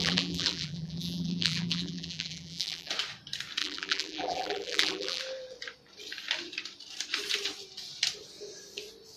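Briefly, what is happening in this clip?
Scissors cutting through newspaper in a run of irregular crisp snips, with the paper rustling as it is turned and held.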